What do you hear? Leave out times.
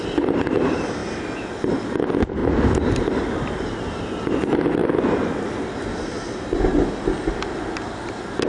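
Aerial fireworks shells bursting in a rapid, continuous barrage.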